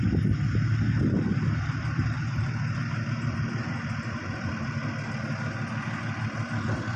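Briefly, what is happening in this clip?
Diesel engine of a pneumatic-tyred road roller running steadily as the roller rolls over fresh asphalt.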